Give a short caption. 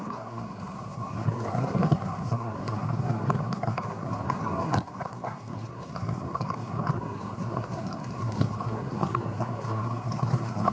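Mountain bike rolling fast down a rough dirt trail, picked up by a handlebar-mounted camera as a steady rattle and rumble, with a few sharp knocks as the wheels hit bumps.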